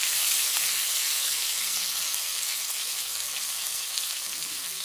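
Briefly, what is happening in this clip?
Round fish steaks frying in hot oil in a kadai.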